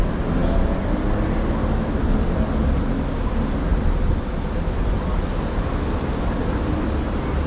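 Steady road traffic from passing vehicles on a busy city road, an even rumble with no single standout event.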